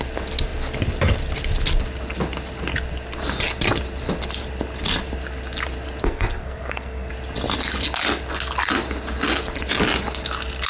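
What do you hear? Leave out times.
A person chewing a soft bean and cheese burrito, quiet and wet.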